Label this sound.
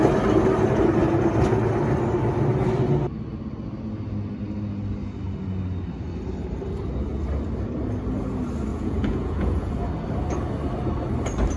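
tram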